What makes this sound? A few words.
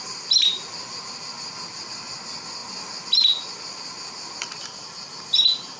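canary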